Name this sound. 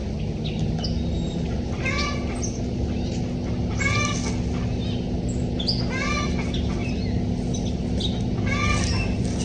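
bird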